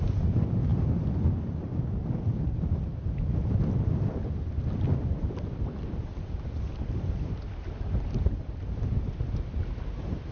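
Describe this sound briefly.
Wind buffeting the camera's microphone: loud, gusting low rumble.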